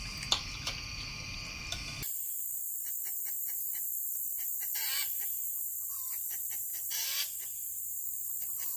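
Chickens clucking now and then over a steady high hiss, after a soft steady hum that cuts off about two and a half seconds in.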